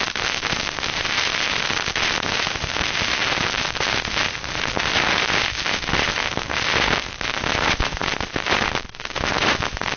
VINYL NOISES 3
vinyl record noise
quasi